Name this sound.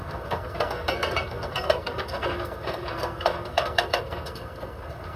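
hydraulic breaker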